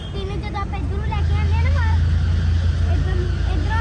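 Background voices with a steady low rumble underneath that grows louder about a second in.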